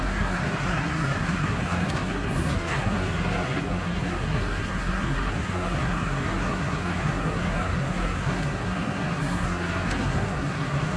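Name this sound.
diesel engine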